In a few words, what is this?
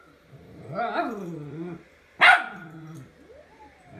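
dog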